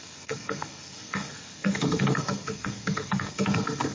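Typing on a computer keyboard: a few separate keystrokes, then a quick run of keystrokes from about two seconds in.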